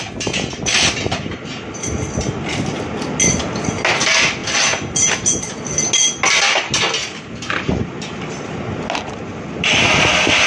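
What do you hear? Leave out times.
A hammer striking steel while the screw-conveyor flight is worked by hand.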